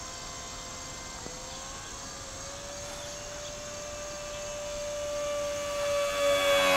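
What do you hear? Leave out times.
Electric motor and propeller of an E-flite Curtiss N9 radio-control model biplane whining faintly at a steady pitch in flight.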